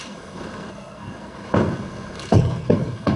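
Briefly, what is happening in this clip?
Sharp impacts from a kung fu performer working through a Southern Shaolin praying mantis form.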